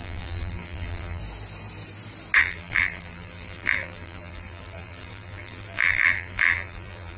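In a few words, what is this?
clicks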